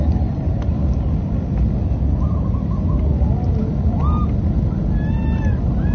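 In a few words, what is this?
bird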